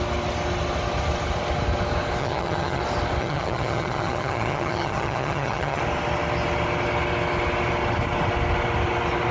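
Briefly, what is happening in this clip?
Crane lorry's engine running steadily while its hydraulic crane lifts and swings a load, a low drone with steady whining tones over it.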